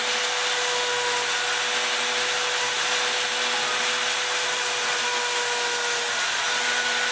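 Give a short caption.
CNC router spindle running steadily with an even, high whine over a hiss as the bit cuts part outlines in a flat sheet.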